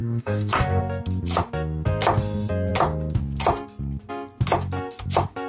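Cleaver chopping green onions on a wooden chopping board: about eight sharp knocks of the blade through the stalk onto the board, a little over one a second at a steady pace.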